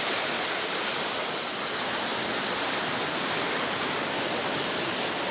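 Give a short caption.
Ocean surf: a steady, even wash of breaking waves.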